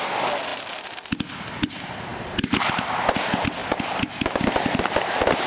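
Consumer aerial fireworks going off: a few separate bangs in the first three seconds, then a rapid, dense run of pops and crackles.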